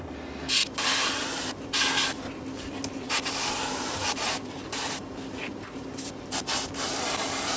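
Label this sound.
airbrush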